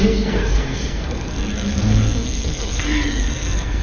Beuth - Hochschule für Technik - Studienberatung
Germanys universities bureaucracy